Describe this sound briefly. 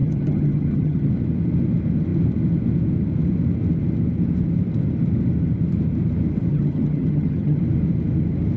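Steady cabin noise of a Boeing 737-800 in flight, heard inside the cabin over the wing: the low, even rumble of its CFM56-7B engines and rushing airflow.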